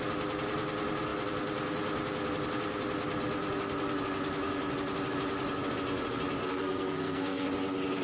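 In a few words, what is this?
dirt bike engine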